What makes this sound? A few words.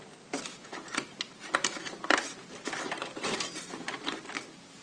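packing material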